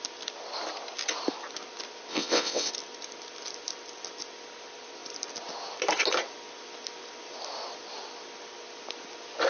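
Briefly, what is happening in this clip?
Lego Technic pieces clicking and clattering as hands snap gears, axles and beams together: scattered small clicks.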